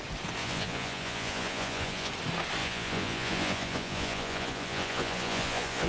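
A log being skidded over the forest floor by a Belgian draft horse: a steady rustling, scraping rush that swells midway.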